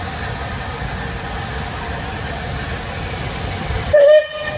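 Steam locomotive pulling a passenger train with a steady rumble and hiss, then a short, loud blast of a steam whistle near the end.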